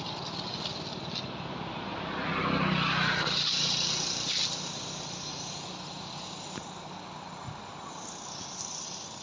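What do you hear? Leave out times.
Steady outdoor background hiss.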